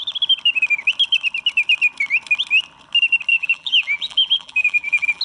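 Antique Bontems singing bird box playing its mechanical birdsong: a quick run of chirps, trills and swooping whistles. Its late-1800s movement has been fully serviced.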